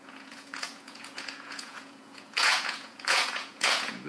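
A vinyl LP being handled in its paper sleeve and laminated album cover. Faint ticks come first, then three loud scraping rustles in the second half, over a faint steady hum.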